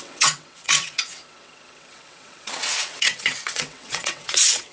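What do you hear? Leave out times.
Hand tools and metal parts of a Briggs & Stratton Quantum engine clinking, clattering and scraping as the engine is taken apart. The clicks come irregularly.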